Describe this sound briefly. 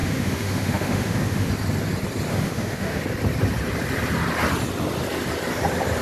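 Steady road noise inside a moving car's cabin: the low rumble of tyres and engine while driving along.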